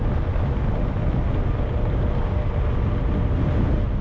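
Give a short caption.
Steady rush of wind on the microphone of a moving mountain bike, with its tyres rolling on pavement underneath.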